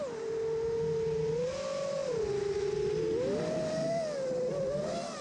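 Brushless motors and propellers of a 5-inch FPV freestyle quadcopter whining, heard from the onboard camera. The pitch drops just after the start, climbs briefly near the two-second mark and rises again about three and a half seconds in as the throttle changes.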